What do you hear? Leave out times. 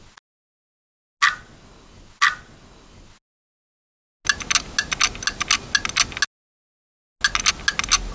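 Clock ticking.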